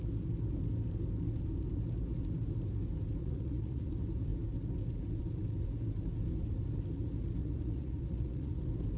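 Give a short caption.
Steady low rumble of a car driving on a wet road, heard from inside the cabin.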